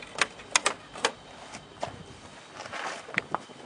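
Handling noises: several sharp clicks in the first second and a couple more a little after three seconds, with rustling in between, as a power cable is tucked away against an ATV's plastic body panels.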